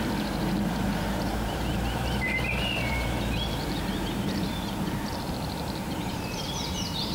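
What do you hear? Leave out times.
Songbirds singing, several chirping and trilling calls overlapping in clusters, over a steady low background rumble.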